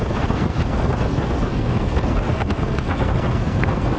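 Wind buffeting the helmet or bike-mounted action camera's microphone on a motorcycle at road speed: a loud, steady rumble, with the bike's running and road noise underneath.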